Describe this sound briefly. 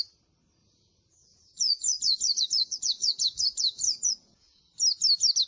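Caged white-eye (pleci) singing.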